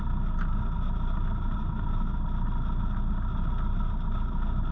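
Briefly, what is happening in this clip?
Savage Outback light aircraft's piston engine and propeller running steadily at low power while taxiing on grass.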